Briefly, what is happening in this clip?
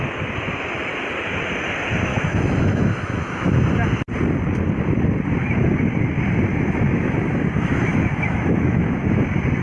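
Wind buffeting a phone microphone on the open shore, a loud, steady, gusting rumble, over the wash of surf breaking in the shallows.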